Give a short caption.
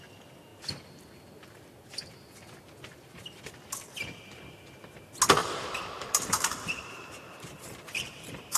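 Épée bout on the piste: scattered shoe squeaks and blade clicks.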